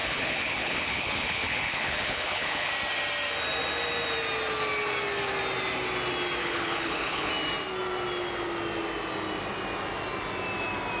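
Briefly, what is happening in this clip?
Westinghouse J34 turbojet engine running on a pontoon boat: a loud roar with a high turbine whine.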